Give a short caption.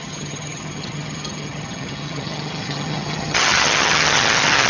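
A motorcycle engine runs faintly as a low steady hum.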